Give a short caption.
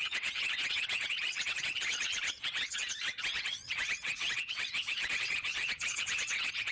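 Bird-lure recording of yellow-vented bulbuls (trucukan) calling: a loud, dense, unbroken chorus of chattering chirps from many birds at once, played to draw in wild bulbuls for trapping.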